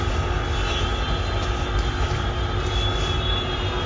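Steady low machine hum with faint steady high tones running under it, and one short tap near the end.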